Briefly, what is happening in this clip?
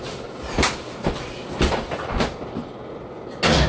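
Kitchen oven being closed up after a baking dish goes back in: a few light clicks and knocks.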